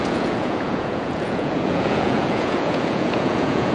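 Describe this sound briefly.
Steady rush of surf breaking on a beach, mixed with wind.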